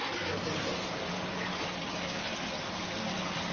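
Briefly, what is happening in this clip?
A metal ladle scooping and pouring gravy in a large cooking pot.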